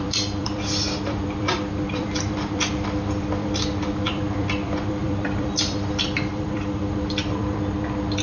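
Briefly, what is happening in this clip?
Eating sounds: scattered short chewing and mouth clicks, with occasional clinks of a spoon and chopsticks on a stainless steel bowl.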